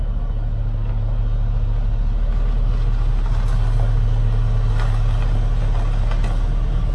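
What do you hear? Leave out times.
Suburban SUV backing slowly into a garage.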